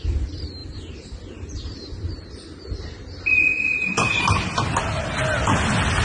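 Small birds chirping faintly, then a steady high beep lasting under a second. Then a run of metallic clatters as the transport trucks' crate flaps open, and a rising rush of wingbeats as thousands of racing pigeons are released at once.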